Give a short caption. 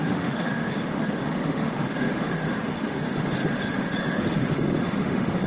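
Freight train cars rolling past with a steady wheel rumble and clickety-clack, and a grade-crossing bell ringing throughout.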